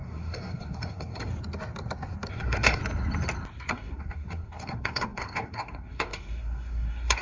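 Socket ratchet clicking in short quick runs as bolts are tightened, with tools clicking against metal.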